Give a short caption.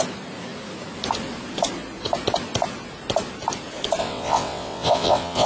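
One-finger keystrokes on a Microsoft Surface RT's detachable keyboard cover.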